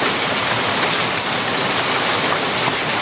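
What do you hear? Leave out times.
Heavy rain mixed with hail pelting the pavement, lawn and steps: a loud, steady hiss speckled with many small sharp ticks of hailstones.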